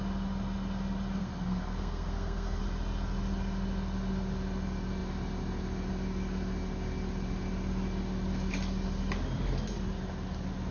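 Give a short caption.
Crane's engine running steadily, a low even hum with a steady drone.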